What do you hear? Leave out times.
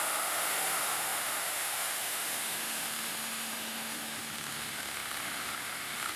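Cessna 170B's six-cylinder Continental engine and propeller running as the taildragger taxis past close by.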